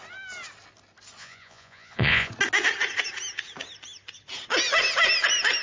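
Young kittens mewing in short, high, rising-and-falling calls. About one and a half seconds in, a person breaks into loud laughter, rapid and pulsing, which is heaviest in the second half.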